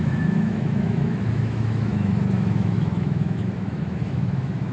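Steady low rumble of motor vehicle traffic.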